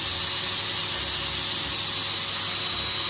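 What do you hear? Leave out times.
Electric air pump running steadily, blowing air through a hose into the PVC tube of an inflatable boat.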